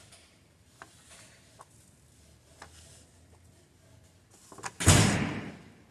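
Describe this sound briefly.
A piece of card scraping seeds across an aluminium baking sheet, with light scrapes and small ticks.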